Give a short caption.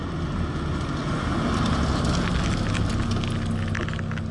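Audi S3 (8Y) with a DBV2 4-inch downpipe driving past.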